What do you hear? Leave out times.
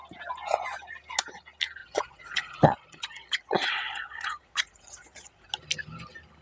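Close-miked wet, sticky clicks and squelches of fingers mixing rice with fish curry and pulling at a cooked fish head, in irregular clicks throughout.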